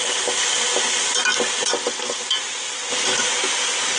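Goat trotters sizzling in hot oil and fried onion-spice masala in a metal pot. A few sharp clatters of the spatula and bones against the pot come in the middle.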